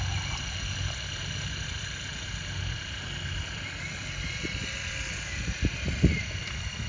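Radio-controlled model excavator running as it digs and swings a loaded bucket: a steady mechanical hum over a low rumble, with a few dull knocks about five and a half seconds in.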